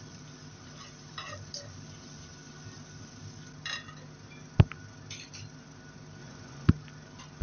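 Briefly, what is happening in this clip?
Kitchenware being handled.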